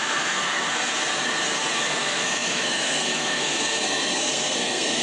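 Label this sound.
loudspeaker playback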